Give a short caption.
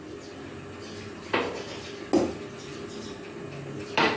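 Kitchenware clinking against a metal pressure cooker: three short, sharp knocks.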